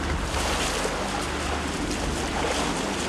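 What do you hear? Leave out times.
Leopard 45 catamaran motoring on a calm sea.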